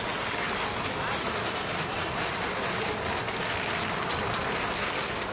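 Steady loud rumble of a vehicle circling the planked wooden wall of a well-of-death stunt drum.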